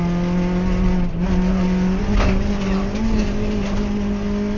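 Rally car engine running hard at high revs, heard from on board; its note steps up in pitch twice, with a brief knock about halfway through.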